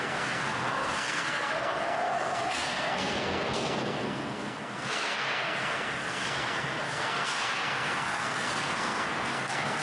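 Ice hockey play on a rink: a steady, loud noisy rush of skates on ice, with sharp slaps and thuds of sticks and puck.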